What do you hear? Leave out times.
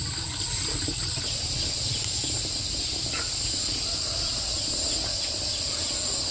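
Steady high-pitched insect chorus, crickets or similar, with a faint low rumble underneath.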